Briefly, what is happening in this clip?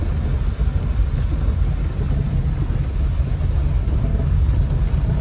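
Steady low rumble of a farm vehicle's engine and cab, heard from inside the cab while it creeps along a muddy, rutted track. A constant hiss lies over the rumble.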